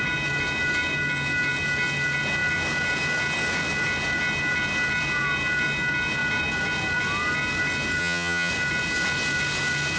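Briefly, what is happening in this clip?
Freight train rolling through a grade crossing, its cars giving a steady rumble and clatter on the rails. Over it the crossing signal's bell rings, an even, pulsing high tone.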